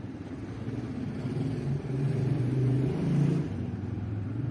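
Street traffic: a motor vehicle's engine running close by, swelling and rising in pitch about two seconds in, then easing off about a second and a half later, over a steady wash of city noise.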